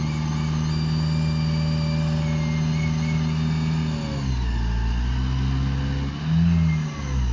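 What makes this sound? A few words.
forklift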